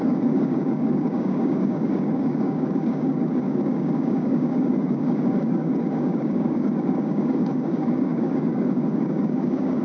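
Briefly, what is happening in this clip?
Jet airliner cabin noise at cruise: a steady, dense rumble of engines and airflow, with a faint steady hum riding above it.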